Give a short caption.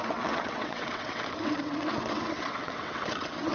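Lectric XP 3.0 e-bike's rear hub motor whining, its pitch wavering up and down with speed, over fat tyres crunching across rough desert gravel. Scattered clicks and knocks run through it from rocks hitting the fenders and loose gear bouncing on the frame.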